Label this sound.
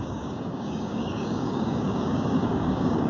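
RC car motor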